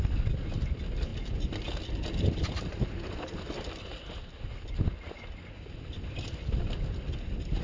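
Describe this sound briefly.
Mountain bike riding fast down a loose dirt trail: tyres rolling and skidding over dust and rocks with wind rumbling on the camera microphone and occasional knocks and rattles from the bike over bumps.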